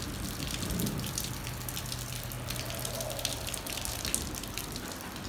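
Steady rain falling, with water dripping and splashing in many small, quick ticks.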